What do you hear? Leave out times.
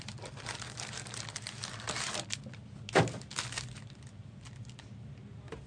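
Plastic trading-card packaging being crinkled and torn open by hand, in irregular crackles.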